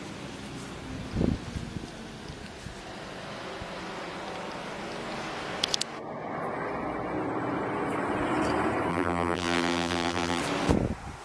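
Wind buffeting a phone microphone: a steady rushing noise that swells in the second half, with a sharp knock about one and a half seconds in and another near the end.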